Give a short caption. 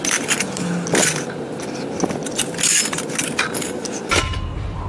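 Light metallic clinks, taps and rubs of stainless-steel secondary-combustion camp stoves and their perforated grates being handled in cotton work gloves and set down on stone pavers.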